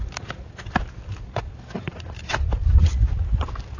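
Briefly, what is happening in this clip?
Handling noise from a stiff epoxy-resin composite dash shell being gripped, turned over and set against wooden sawhorses: scattered light clicks and knocks with a few low thumps.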